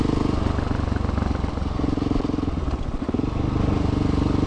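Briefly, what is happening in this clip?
Husqvarna 701's single-cylinder engine running under way at a steady cruise, over a steady hiss of rushing air.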